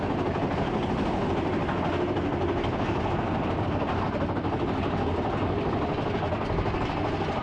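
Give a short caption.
Big Thunder Mountain mine-train roller coaster running along its track, heard from on board: the steady noise of the wheels on the rails.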